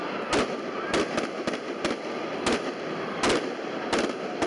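Aerial fireworks going off overhead: a string of about nine sharp bangs at uneven spacing, roughly two a second, over steady crowd noise.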